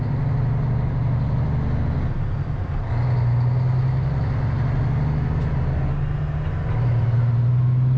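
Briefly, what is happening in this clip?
A semi truck's diesel engine running while driving, heard from inside the cab, a steady low hum with road noise.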